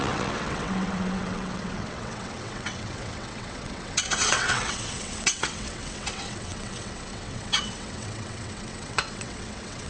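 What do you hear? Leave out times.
Egg mixture sizzling on a flat-top griddle in square metal toast molds.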